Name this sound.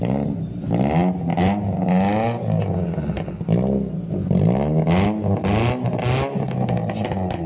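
car exhaust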